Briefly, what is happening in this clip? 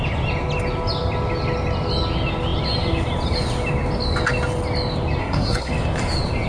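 Several birds singing and chirping, many short repeated calls, over a steady low background rumble.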